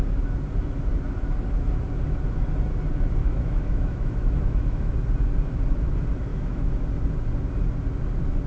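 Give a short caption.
Steady road and tyre noise with a low engine hum inside a car cabin cruising at about 100 km/h, picked up by a dashcam microphone. The drone holds even throughout, with no sudden sounds.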